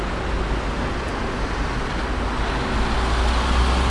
Antwerpen, Belgium - Late afternoon traffic
Traffic on the Frankrijklei; everyone heading home after work.